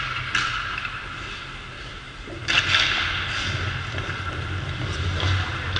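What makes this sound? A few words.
ice hockey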